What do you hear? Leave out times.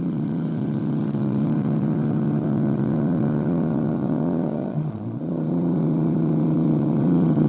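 Diesel dump truck engine running as the truck passes on a dirt road, growing steadily louder.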